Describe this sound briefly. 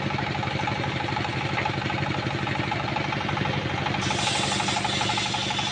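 Engine-driven portable circular sawmill.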